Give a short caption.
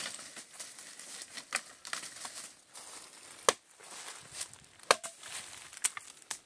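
Dry leaf litter rustling and crunching, broken by several sharp snaps and knocks of dry sticks and branches being picked up and handled.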